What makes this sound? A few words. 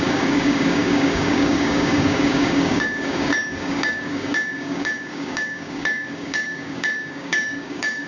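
hammer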